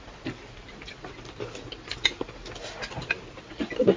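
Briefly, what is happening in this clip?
Forks and spoons clinking and scraping lightly on plates, with chewing, as people eat a meal. Scattered short clicks run throughout.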